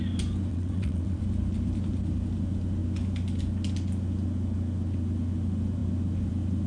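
Steady low hum of background noise, with a few faint short clicks, a small cluster of them about three to four seconds in.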